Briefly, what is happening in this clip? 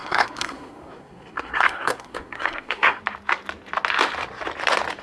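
Plastic wrap crinkling and tearing in irregular spurts as it is pulled and handled off a floor-standing loudspeaker.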